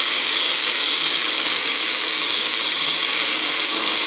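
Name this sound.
angle grinder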